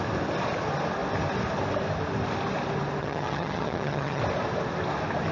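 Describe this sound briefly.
Steady wash of swimming-pool water lapping and splashing close by, with a low hum underneath.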